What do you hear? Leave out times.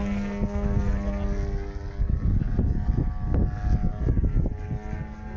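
Propeller aircraft engine running at a steady pitch as the plane flies overhead.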